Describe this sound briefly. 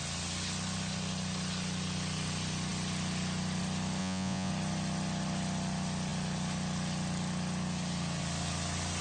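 Engine of a homemade Lucas Mill-style swing-blade sawmill running steadily while its circular blade rips a log, with a constant hiss of cutting.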